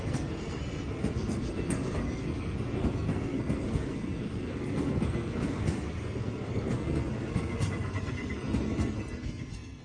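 Steel wheels of a freight train's empty tank wagons rolling past on the rails: a steady low rumble with scattered sharp clicks. It fades away near the end as the last wagon passes.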